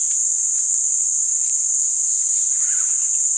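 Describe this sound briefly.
Steady, high-pitched drone of insects that holds unbroken throughout.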